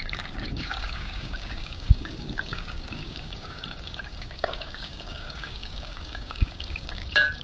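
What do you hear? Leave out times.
Battered sea bass fillets frying in hot oil in a pan.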